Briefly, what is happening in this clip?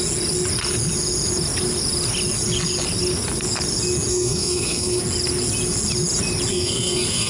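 Wetland insects chirring steadily in high overlapping bands, one of them pulsing on and off at a slow, even rhythm, over a low steady hum.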